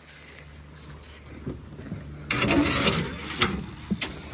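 Sheet-metal-covered wooden rabbit-hutch lid being opened: a noisy clatter lasting about a second, starting nearly two and a half seconds in, then a few short knocks.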